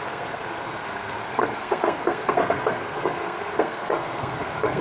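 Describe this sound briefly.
Distant fireworks going off in irregular clusters of sharp cracks and pops, heard across the city.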